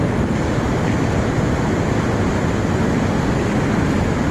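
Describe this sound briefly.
Steady rush of whitewater rapids on a river running at about 500 cfs, heard from a kayak close to the water.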